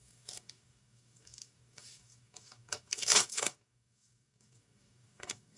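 A small handmade paper packet rustling in the hands and being torn open along a notch. A louder rip comes about three seconds in, with shorter rustles around it.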